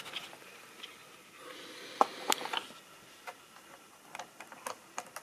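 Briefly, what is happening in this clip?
Model railway diesel locomotive's small electric motor and wheels running on the track.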